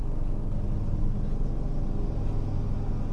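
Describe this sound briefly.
Steady low machine hum with several pitched tones, running the whole time, and a few faint ticks.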